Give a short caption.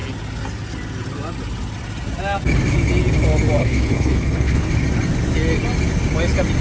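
Engine and road noise inside the cabin of a Tata Magic shared van on the move, with faint voices in the background.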